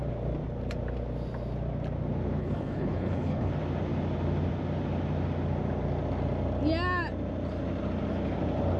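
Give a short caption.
Semi-truck diesel engine idling steadily, heard from inside the cab.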